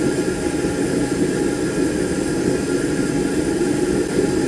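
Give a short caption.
Gas forge burner running steadily, a constant rush of flame, while a steel knife blank heats to a dull red for normalising.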